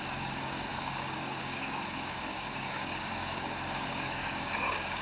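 Steady background hiss with a faint low hum, with a faint click near the end.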